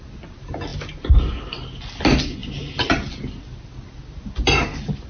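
A metal spoon clicking and scraping against a glass bowl of cereal and milk: a handful of separate faint clicks, with a duller knock about a second in.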